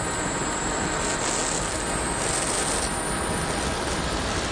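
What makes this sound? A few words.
model glider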